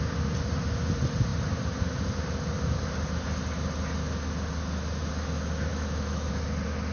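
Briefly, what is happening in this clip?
Single-drum vibratory roller compactor running on a dirt road, its diesel engine and drum giving a steady low hum.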